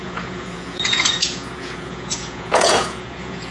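Hand-handled metal hardware: a few light clicks about a second in, then a sharper, louder clatter about two and a half seconds in, over a steady low hum.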